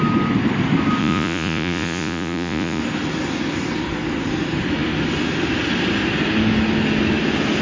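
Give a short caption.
Diesel engines of heavy earthmoving machines, a Cat 330F excavator and Cat 730C articulated dump trucks, running steadily.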